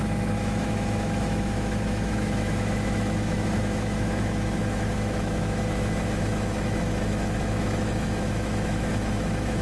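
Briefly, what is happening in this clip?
Helicopter in steady flight, heard from inside the cabin.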